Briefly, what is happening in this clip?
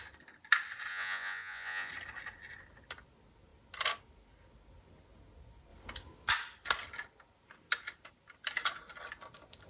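Small die-cast toy cars being handled: sharp, irregular clicks and taps of metal and plastic knocking together and against a hard surface.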